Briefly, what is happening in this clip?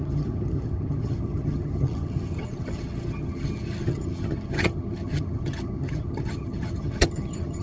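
Steady low rumble inside a car's cabin, from the engine and the road, as the car creeps up in traffic and idles at a light.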